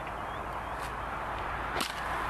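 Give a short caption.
A 50-degree golf wedge striking the ball out of rough ground.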